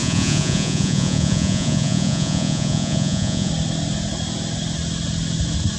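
A motor engine running steadily with a low hum, slowly getting quieter.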